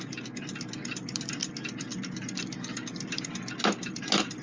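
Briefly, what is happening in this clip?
Small metal nut driver working the pillar nuts off the brass plates of a Westclox Big Ben clock movement.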